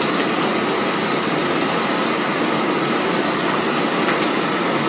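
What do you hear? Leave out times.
Steady, even background noise like a fan or air conditioner running, with a few faint ticks scattered through it.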